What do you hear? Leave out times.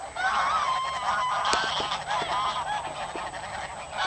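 A large flock of greylag geese honking, many calls overlapping without a break.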